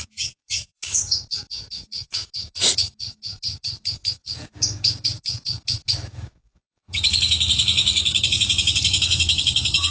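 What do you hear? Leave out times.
Lovebird ngekek: a rapid, high chattering trill.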